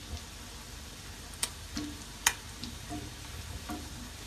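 Beef shami kababs shallow-frying in hot oil in a small pan: a steady sizzle with a few sharp pops of spattering oil, the loudest about a second and a half and two and a half seconds in.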